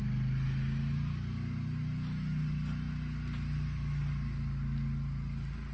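Polaris Sportsman Touring 1000 XP ATV's twin-cylinder engine running as the quad rides at low speed, its pitch rising and falling a little with the throttle.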